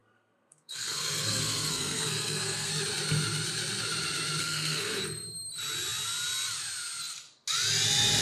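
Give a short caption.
Electric drill with a twist bit boring into a wooden block.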